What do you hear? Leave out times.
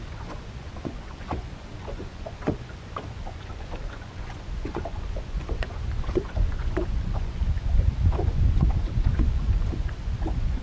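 Lake water lapping and slapping against a boat hull.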